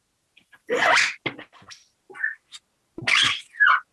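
Small card used as a squeegee, scraped across a screen-printing mesh in an embroidery hoop to push ink through onto paper: two short scraping strokes, about a second in and again a little past three seconds, with light ticks between.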